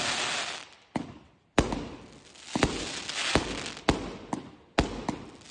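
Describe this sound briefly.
Aerial fireworks firing in quick succession.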